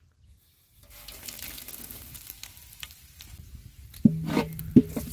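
Mutton and masala frying in a pan, a sizzle that starts about half a second in. In the second half a metal ladle stirs and knocks against the pan about once every two-thirds of a second.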